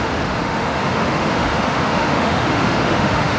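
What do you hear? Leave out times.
Pacific Ocean surf washing and churning around shoreline rocks: a steady rush of water with no single crash standing out.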